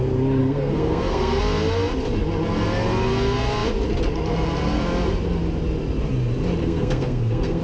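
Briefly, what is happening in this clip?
Rally car engine heard from inside the cabin on a timed stage, revving hard under acceleration and dropping as the driver lifts and brakes for corners.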